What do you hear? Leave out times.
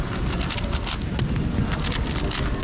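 GAN 12 MagLev speedcube being turned rapidly with one hand: a fast, irregular run of light clicks over steady background noise.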